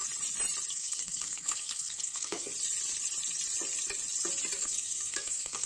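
Green and red chillies sizzling steadily in hot ghee in a pressure cooker, with the short scrapes and clicks of a spatula stirring them against the pot.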